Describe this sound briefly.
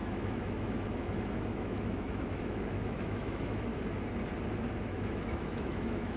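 Combine harvester with a hydrostatic drive running steadily while cutting wheat in the hills, an even engine and machinery drone.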